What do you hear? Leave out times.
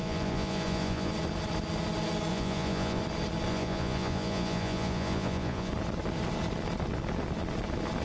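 Drone's electric motors and propellers whirring steadily, a whine made of several tones over a rushing noise.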